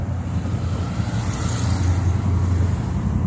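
Road traffic: a motor vehicle's engine running steadily close by, with a hiss swelling briefly about one and a half seconds in.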